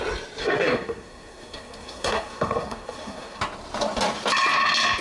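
Metal knocks and clinks from handling a pressure canner's lid and parts: a string of separate knocks, with a longer ringing clink near the end.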